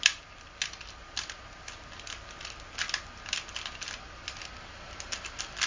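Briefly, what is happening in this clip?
Plastic 3x3x3 Rubik's cube being turned fast by hand: runs of sharp clicking as the layers snap round, broken by short pauses between sequences of turns.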